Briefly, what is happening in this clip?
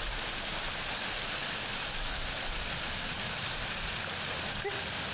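Steady outdoor hiss beside a pond.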